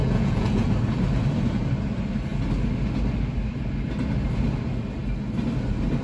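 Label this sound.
freight train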